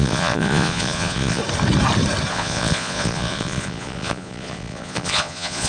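Hand ice auger being cranked into river ice, its steel blades scraping and grinding unevenly as they bore the hole.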